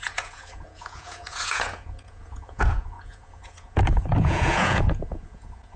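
Handling noises close to the microphone: a few sharp clicks and short rustles, the loudest a longer rustle with a low rumble about three and a half seconds in.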